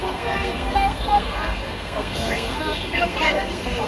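Chatter of children's and adults' voices over a steady wash of water running down the kugel ball fountain's base.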